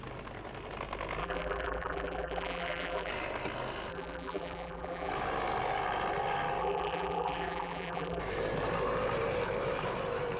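Electric motor and gears of a model steam locomotive whirring as it runs along the track, swelling louder about halfway through and again near the end before easing off.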